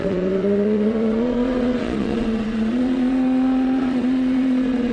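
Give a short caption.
Sport motorcycle engine running continuously, its pitch slowly rising and falling with the throttle.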